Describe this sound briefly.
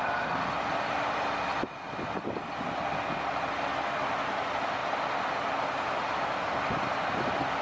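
Grapple truck's Caterpillar C7 diesel running steadily to drive the hydraulics while the grapple is rotated and its jaws are opened and closed, with hydraulic hiss and a steady high whine.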